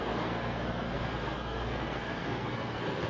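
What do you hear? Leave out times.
CrossCountry Voyager diesel multiple unit's underfloor diesel engines running with a steady low drone.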